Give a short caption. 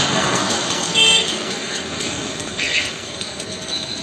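Morning street ambience.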